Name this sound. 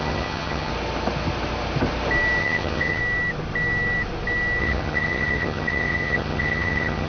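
reverse buzzer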